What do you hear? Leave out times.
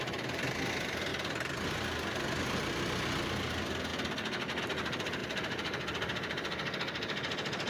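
A loud, steady engine running with a rapid knocking rattle.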